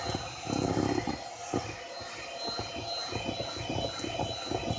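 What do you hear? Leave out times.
Handheld electric mixer running steadily with a high whine as its beaters whir through strawberry cake batter in a plastic bowl, with occasional low thumps a few times along the way.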